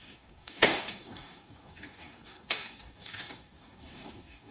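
Eating sounds from boiled crab: a few sharp wet clicks and smacks, the two loudest about a second in and just under three seconds in, with fainter ones between.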